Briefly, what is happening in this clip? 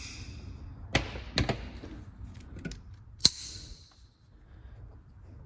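Folding pocket knives handled and opened, a Buck 110 lockback and a Buck 838 Deploy automatic: about half a dozen sharp clicks and snaps of blades opening and locking and knives set down on the bench, two of them louder with a short rasp after.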